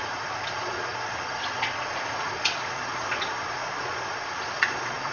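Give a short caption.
Wooden spoon stirring milk thickening with custard in a pan on the stove, over a steady hiss, with a few light clicks of the spoon against the pan.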